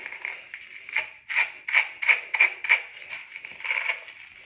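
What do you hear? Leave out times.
Hands working through wet hair during a shampoo: rapid squishing, rubbing and scratching strokes in quick clusters.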